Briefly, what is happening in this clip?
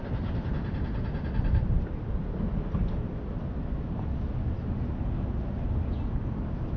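Wind rumbling on the microphone of a moving bicycle, over city street traffic.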